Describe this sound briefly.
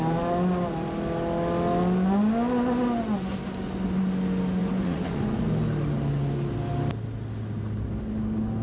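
Turbocharged Ford Fiesta ST engine under hard use, heard from inside the cabin: its pitch climbs under acceleration and drops back with gear changes and lifts off the throttle, several times over.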